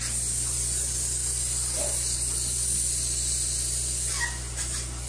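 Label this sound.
spray foam gun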